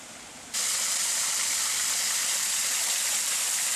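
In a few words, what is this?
waterfall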